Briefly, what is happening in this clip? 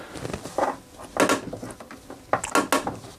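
DeWalt trigger clamp being squeezed tighter against a load, its trigger mechanism giving sharp clicks.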